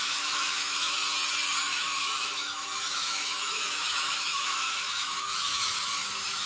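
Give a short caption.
Small electric motors and plastic gearbox of a toy remote-control transforming robot car whirring and grinding steadily as it drives and moves its arms and doors between robot and car form.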